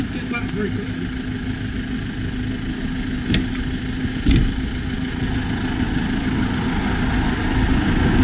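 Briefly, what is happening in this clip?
Car on the village road.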